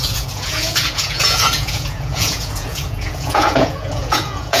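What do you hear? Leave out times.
Metal utensils clinking and knocking against each other and the floor as dishes are washed: irregular sharp knocks.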